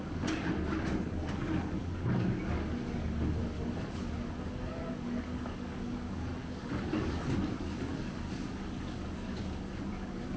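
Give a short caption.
Large excavator's diesel engine running steadily under load, a low drone with tones that shift in pitch as the machine works, and a few sharp metallic clanks scattered through it.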